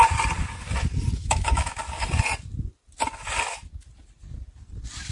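Steel trowel scraping and smoothing wet cement mortar on a concrete block wall: a long rough scrape of about three seconds with a sharp click partway through, then a shorter scrape about three seconds in.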